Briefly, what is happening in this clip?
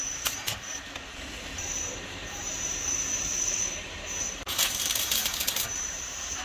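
Gas cutting torch hissing as steel is heated.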